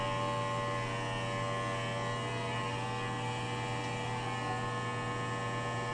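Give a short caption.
Electric hair clippers running steadily, a constant buzzing hum.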